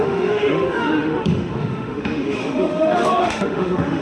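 Players shouting on a football pitch, with the sharp thud of a ball being kicked about one and a half seconds in and a few lighter knocks later on.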